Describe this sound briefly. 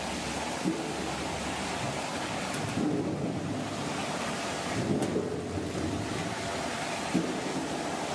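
Apple washing machine churning its water as apples tumble through it: a steady rushing noise, with a couple of brief knocks.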